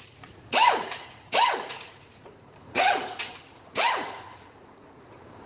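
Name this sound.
air ratchet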